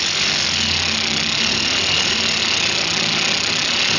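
A machine running steadily: a loud, even hiss with a faint low hum underneath.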